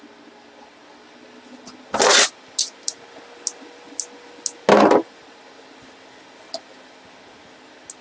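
Two dice clicking together as they are shaken in a hand, a handful of small ticks, then thrown down onto a cardboard box lid with a loud clatter about four and a half seconds in. A first loud knock comes about one and a half seconds in as they are picked up off the box.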